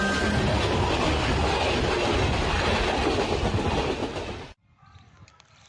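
A train passing close by: steady rumble and clatter of wheels over the rails. It cuts off suddenly about four and a half seconds in, leaving faint open-air background.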